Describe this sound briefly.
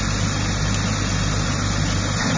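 Crawler excavator's diesel engine running steadily over water rushing through a breach in a beaver dam.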